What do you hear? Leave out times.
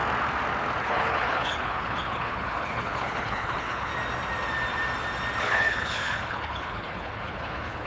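Steady low engine hum under open-air background noise.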